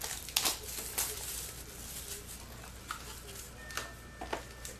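Hands opening a small cardboard trading-card box: scattered light taps and clicks of cardboard being handled, over a low steady hum.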